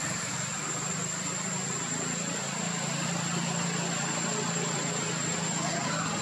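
Steady low mechanical hum like an idling engine, with a thin steady high-pitched whine above it. The sound cuts out abruptly at the very end.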